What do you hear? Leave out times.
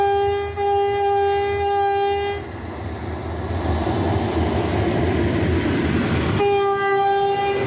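Horn of an engineering train.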